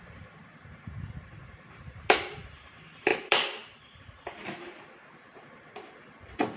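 Thin plastic of a large clear bottle crackling and snapping as it is cut open and pressed by hand. The cracks come at irregular moments, and the loudest is about two seconds in.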